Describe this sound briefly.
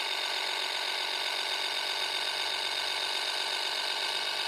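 Radio-controlled model mobile crane and truck at work: a steady, layered mechanical whine of motors and hydraulics with an engine-like hum, its pitch wavering while the load is lowered.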